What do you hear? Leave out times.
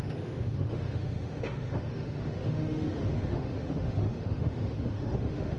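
Motorcycle engine running steadily under way, heard from the rider's seat, with road traffic around it.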